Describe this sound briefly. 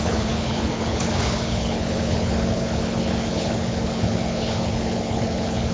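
Cabin sound of a Kawasaki Kinki Sharyo C151 metro train running: steady rumble of wheels on rail under a steady motor hum, with a few sharp clicks scattered through.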